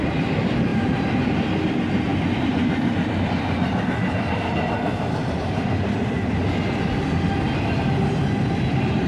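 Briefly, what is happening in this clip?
Double-stack intermodal freight train's cars rolling past at speed: a loud, steady rumble and rattle of steel wheels on the rails.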